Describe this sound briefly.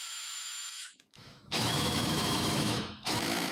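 Stanley SBH201D2K 18 V brushless cordless drill.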